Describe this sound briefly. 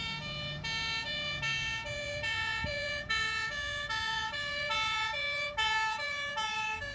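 Dutch two-tone emergency sirens.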